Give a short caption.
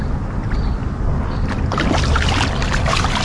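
Water splashing around a kayak in two spells over a steady low rumble of wind on the microphone.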